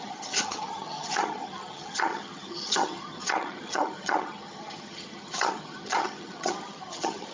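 A large knife chopping green bell pepper strips on a cutting board: about eleven sharp knocks of the blade striking the board, unevenly spaced, some in quick runs and some with pauses between.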